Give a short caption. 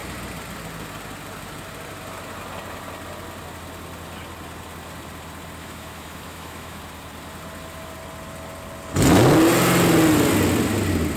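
BMW E39 M5's S62 V8 through a muffler-delete exhaust on the stock tune, idling just after start-up as its revs settle.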